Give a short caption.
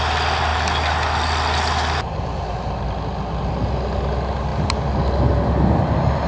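John Deere 7920 tractor engine running steadily under load as it pulls a Horsch Joker disc cultivator through the soil.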